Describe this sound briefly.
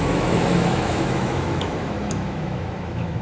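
Sharp metal clicks and taps as a piston is seated and clamped in a lathe chuck and a dial indicator is set against it. Under them runs a steady low hum.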